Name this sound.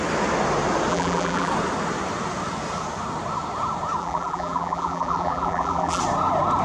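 siren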